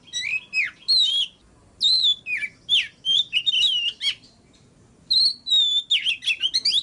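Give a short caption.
Male Oriental magpie-robin singing: a long, varied run of quick high whistled notes and sweeping phrases, delivered in bursts with short pauses between them.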